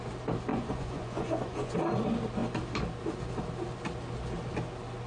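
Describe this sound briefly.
A cloth and scrubbing sponge rubbing over a silver-plated goblet, faint and irregular, with occasional sharper scrapes and light knocks as the goblet is handled. A steady low hum runs underneath.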